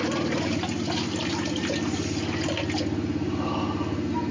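Sinigang fish soup boiling in a lidded metal pot: a steady bubbling rumble with small pops and clicks.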